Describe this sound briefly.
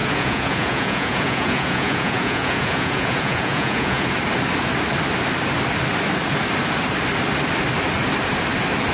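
Heavy rain falling on a tin porch roof, a steady dense hiss that stays even throughout.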